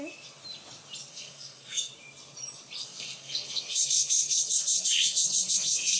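Budgies (budgerigars) chirping and chattering, with scattered chirps at first, then a loud, fast run of repeated chirps, about eight a second, from about four seconds in.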